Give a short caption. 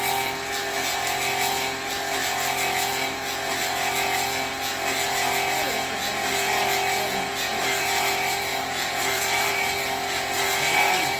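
Wooden-clog copy lathe running: a steady electric-motor hum under the rasp of the spinning cutter head cutting into the wood, with scattered ticks of flying chips. The cutter follows a model clog to carve out the same shape.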